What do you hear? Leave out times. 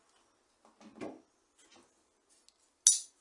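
Hands handling a steel bicycle frame: scattered soft knocks, taps and rubs.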